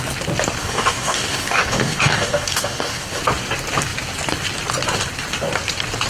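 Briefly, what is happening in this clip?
Wood-fired stoneware kiln burning hard during a firing: the fire crackles with irregular sharp pops over a steady hiss.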